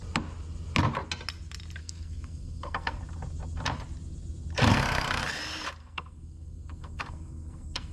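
DeWalt cordless drill running for about a second, spinning out a 10 mm bolt behind a grille plate. Scattered light clicks and taps of tools on the plastic trim come before and after it.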